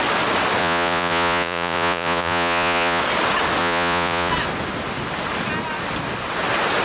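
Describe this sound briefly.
Fountain water splashing and rushing in a steady hiss.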